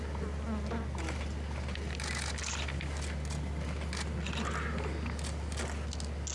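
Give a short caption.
A hush with no words, under a steady low electrical hum, with scattered light clicks and rustles.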